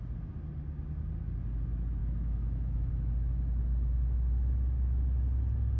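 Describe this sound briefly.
Steady low rumble of a car driving at speed, heard from inside the cabin.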